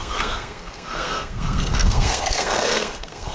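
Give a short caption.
Shovel scraping and crunching through wet concrete mix in a wheelbarrow, stroke after stroke, as the concrete is mixed.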